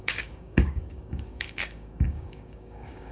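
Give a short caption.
Baby bananas set down one by one on a wooden cutting board: several separate soft knocks and light clicks, two of them dull thuds.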